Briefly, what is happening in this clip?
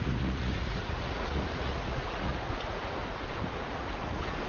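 Rushing river water churning through a riffle around a kayak, a steady hiss, with splashes from the paddle strokes.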